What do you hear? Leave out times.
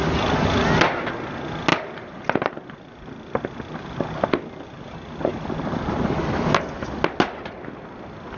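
Aerial firework shells bursting, about fifteen sharp bangs at uneven intervals, some coming in quick clusters.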